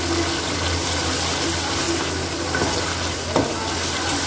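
Beef karahi sizzling steadily in a wok, frying in its own oil now that the water has cooked off, with a couple of light clicks of a spatula against the pan.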